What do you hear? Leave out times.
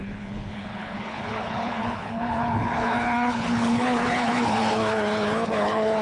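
Renault Clio rally car engine at high revs, driven hard through bends, its note rising and falling as the driver comes on and off the throttle.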